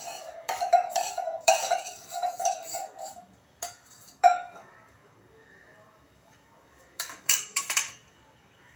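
A steel spoon clinking and scraping inside a small stainless steel mug, the mug ringing with each knock, for about four seconds, with two more single clinks after. Near the end come a few quick scrapes of the spoon in the hard wood apple shell as the pulp is mixed.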